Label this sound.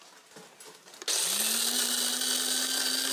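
coffee grinder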